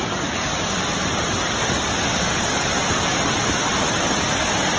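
Mountain waterfall rushing steadily, an even sound of falling water with no breaks.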